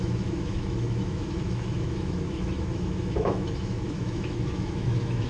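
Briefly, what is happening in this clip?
Steady rushing, humming noise.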